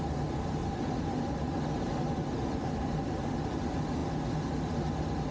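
Steady drone of the tow plane's engine heard from inside a glider cockpit on aerotow, mixed with the rush of air over the canopy.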